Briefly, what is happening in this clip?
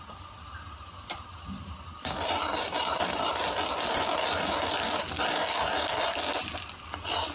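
Tempering of chana dal, moong dal, cumin and mustard seeds frying in hot oil in a pan.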